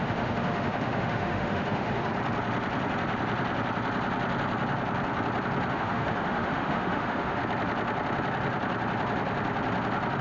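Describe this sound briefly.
Multi-needle computerized embroidery machine stitching, a fast, steady rattle of the needle bar.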